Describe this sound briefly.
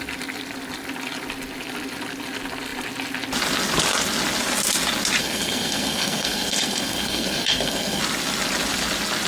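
Bacon and mushrooms sizzling in a cast-iron skillet over a gas camping stove, heard in several short cut stretches of hissing.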